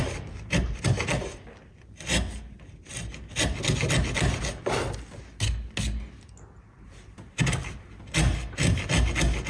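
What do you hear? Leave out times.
Wood chisel paring across the grain in the housing of a softwood halving joint, scraping in runs of quick short strokes with brief pauses between them.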